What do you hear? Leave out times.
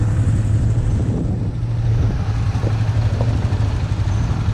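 ATV engine running at idle, a steady low hum with no revving.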